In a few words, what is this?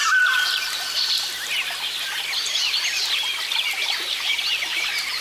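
bird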